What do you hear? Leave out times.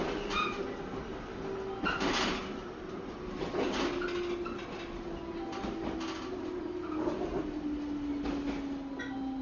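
Interior running sound of a JR Kyushu 713 series electric multiple unit: the motor and gear whine slides steadily down in pitch as the train slows. Wheels click over rail joints above a low rumble.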